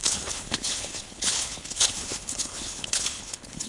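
Footsteps crunching in thin snow at a walking pace, about two steps a second.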